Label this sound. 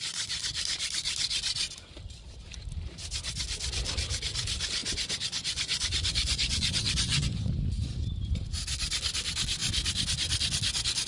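rubbing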